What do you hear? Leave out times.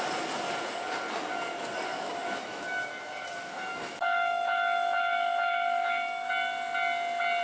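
A Hankyu commuter train rolls past a level crossing.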